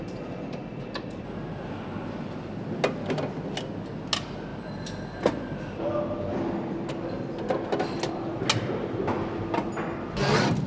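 Motorcycle cylinder-head assembly station: a steady factory machine hum with scattered sharp metallic clicks and clinks of parts being handled and fitted. A steady hum tone joins about halfway through, and a short hiss comes near the end.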